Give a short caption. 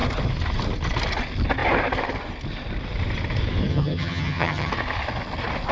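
Wind buffeting an action camera's microphone while a downhill mountain bike's tyres roll over dirt and gravel, the bike rattling over the bumps.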